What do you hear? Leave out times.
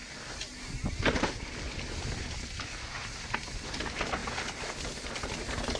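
Mountain bike descending a rocky dirt trail: a steady rumble of tyres and rattling bike, with several louder knocks as it hits rocks.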